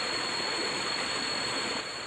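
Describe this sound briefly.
Small forest stream flowing, a steady rushing of water.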